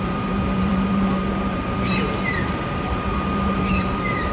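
Steady electric hum with a thin high whine from a stationary electric suburban train standing at the platform. Birds chirp briefly a few times, about two seconds in and again near four seconds.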